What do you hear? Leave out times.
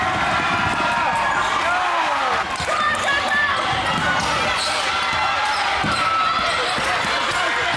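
Live basketball game sound: a ball bouncing on a hardwood gym floor, with players and spectators calling out and talking throughout.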